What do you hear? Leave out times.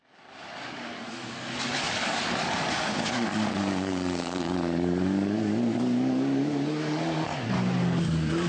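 Rally car engines driven hard on a stage, revving up and dropping in pitch again and again with gear changes and lifts off the throttle.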